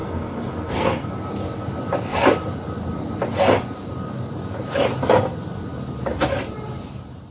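A knife cutting a roll of dough into small pieces, the blade knocking faintly on a wooden chopping board about six times at irregular intervals.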